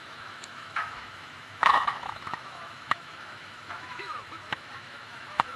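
A few sharp clicks and knocks over a steady hiss of wind, with faint voices in the background. The loudest knock comes about one and a half seconds in.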